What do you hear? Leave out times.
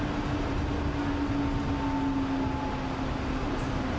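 Yurikamome rubber-tyred automated guideway train running, a steady loud rumble with a motor whine that sinks slowly in pitch.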